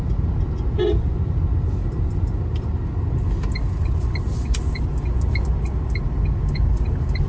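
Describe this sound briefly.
Car cabin road noise from a car driving at low speed: a steady low rumble.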